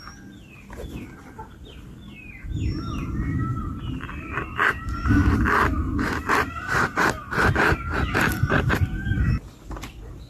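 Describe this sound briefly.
Dry areca nut leaf sheath crackling and clicking as it is handled, folded and pinned into a cap, with sharp knocks scattered through.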